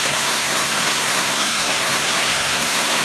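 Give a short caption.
Small waterfall splashing over rocks into a shallow rocky stream, a steady rushing hiss of falling water.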